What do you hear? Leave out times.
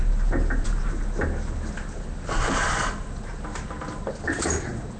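Scattered knocks, scuffles and clicks from bearded collie puppies moving about and playing on a wooden floor.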